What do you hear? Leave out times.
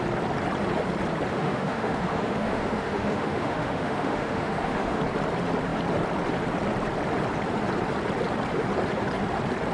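Storm-swollen river rushing through rapids: a steady, even rush of churning whitewater.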